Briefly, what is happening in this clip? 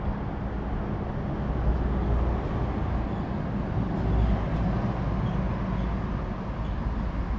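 Road traffic on a town main street, with cars passing in a steady noise and low rumble.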